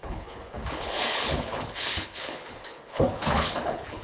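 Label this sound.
plastic wrapping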